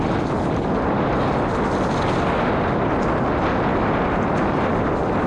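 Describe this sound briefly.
Steady wind buffeting on the microphone mixed with a continuous rumble and faint rattling clicks from riding fast downhill over rough ground.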